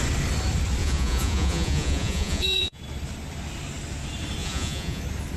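Low rumble of vehicle engines on a busy fuel-station forecourt, with a short horn toot a little under two and a half seconds in, the loudest sound here. After that the sound drops to quieter, steady traffic noise.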